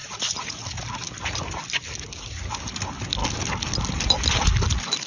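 Two basset hounds walking on leashes: irregular light clicks and jingling from the metal ID tags and rings on their harnesses and their claws on the sidewalk.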